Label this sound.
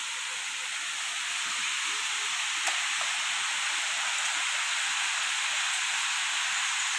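hiss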